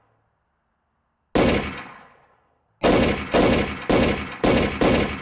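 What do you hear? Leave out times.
Eight gunshots, each ringing out and fading away.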